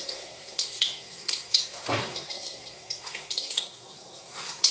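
Hot oil sizzling and dripping as fried soya chunks are scooped out with a perforated steel skimmer, with light clicks and clinks of the skimmer against the pan and a steel plate, and one louder knock about two seconds in.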